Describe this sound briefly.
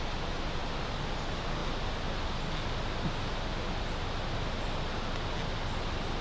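Steady outdoor background hiss, even and unchanging.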